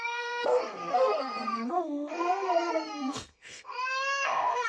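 A dog howling in long, wavering notes, with a baby's voice sounding along with it in places. The howling breaks off briefly about three and a half seconds in, then starts again.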